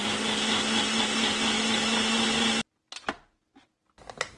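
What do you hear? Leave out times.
Ninja personal blender: a few clicks as the cup is seated on the base.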